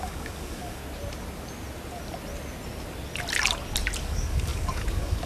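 River water lapping and trickling against a rocky bank over a low rumble. A short crackle of splashing comes about three and a half seconds in, after which the rumble grows louder.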